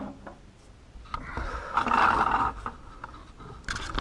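Lada Niva door's hand-cranked cable window regulator being wound, the glass moving in the bare, unlined door: a scraping sound from about a second and a half to nearly three seconds in, then a short loud clatter near the end.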